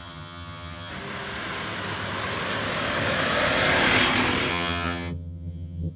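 A Nissan Patrol off-road 4x4 drives past close by on a wet grassy track. Its engine and tyres get steadily louder to a peak about three and a half seconds in. The sound then cuts off suddenly and gives way to gusty wind rumbling on the microphone.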